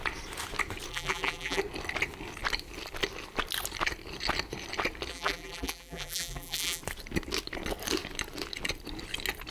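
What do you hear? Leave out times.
Chewing and crunching of pizza close to a microphone, with irregular sharp crackles from the crust throughout.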